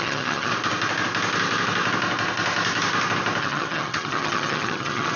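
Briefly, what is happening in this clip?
Metal spatulas chopping rapidly on a steel ice cream cold plate, crushing potato chips into the ice cream mix: a fast, steady clatter of strikes.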